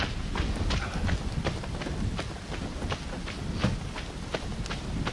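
Running footsteps: a runner's quick, even footfalls, about three a second.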